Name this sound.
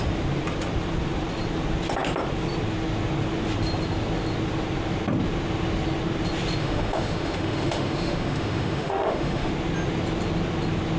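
electric screwdriver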